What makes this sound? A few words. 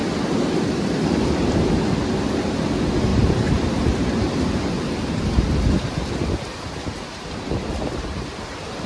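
wind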